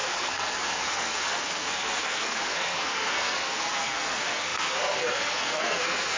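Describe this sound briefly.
Steady fizzing hiss of nitric acid reacting with a cut-open lithium polymer (LiPo) pouch cell.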